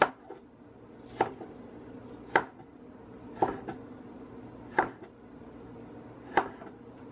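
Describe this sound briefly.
Chef's knife chopping a peeled cucumber on a wooden cutting board.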